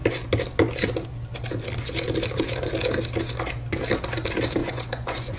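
Plastic spoon stirring a small amount of liquid candy-kit mix in a plastic measuring cup: quick, repeated scraping strokes against the cup, over a steady low hum.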